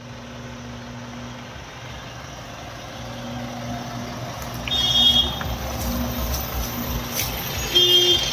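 Eicher Pro 2114XP truck's four-cylinder diesel engine running with a steady low hum that grows louder about midway. Two short, high-pitched beeps sound over it, about five and eight seconds in.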